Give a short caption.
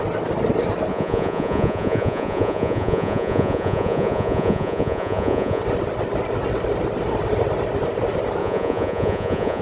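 Steady engine rumble aboard a docked car ferry, with no breaks or sudden sounds, as vehicles idle and start to drive off the deck.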